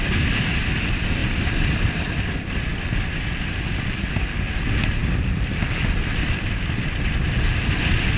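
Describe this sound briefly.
Wind rushing over a moving skier's camera microphone, with skis hissing and scraping over groomed snow.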